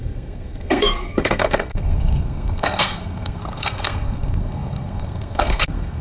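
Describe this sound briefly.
Airsoft Desert Eagle pistol firing BBs at a thick glass cup: about ten sharp cracks and clinks spread out, some with a short glassy ring.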